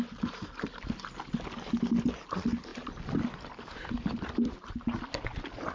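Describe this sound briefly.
Several English Setter puppies eating kibble from a stainless steel feeding pan: dense, irregular chewing and slurping, with kibble clicking against the metal.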